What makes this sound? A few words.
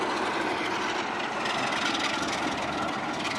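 diesel locomotive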